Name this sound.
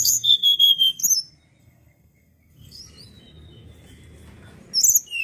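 songbird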